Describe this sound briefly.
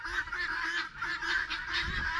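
A flock of helmeted guinea fowl calling without a break, many harsh, rapid, overlapping cries, with a few lower calls from other poultry later on.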